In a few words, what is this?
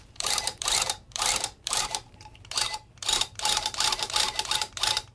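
tufting gun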